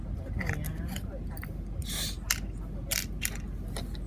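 Small hinged plastic case being handled and opened: a run of light plastic clicks and scrapes, with a brief rustle about two seconds in.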